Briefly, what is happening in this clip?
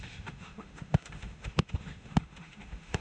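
A football being struck and touched by a player's feet as he sets off dribbling.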